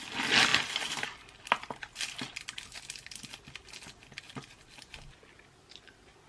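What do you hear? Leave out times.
Dry cereal poured from a crinkling foil bag into a wooden bowl.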